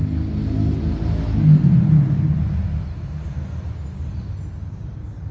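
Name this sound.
vehicle engine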